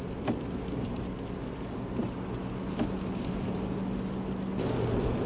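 Car engine and tyre noise heard from inside the cabin while driving up a slip road, a steady hum. Near the end the note changes and grows a little louder.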